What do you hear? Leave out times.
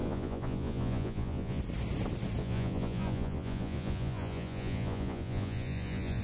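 Wind buffeting the microphone over the steady low hum of a RIB boat's outboard engine and the sea against the hull.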